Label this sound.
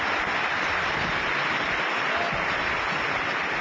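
applause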